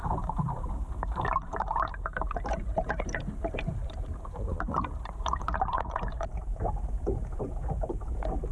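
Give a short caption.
Muffled underwater sound picked up by a submerged camera: a steady low rumble of moving water with many small clicks and pops.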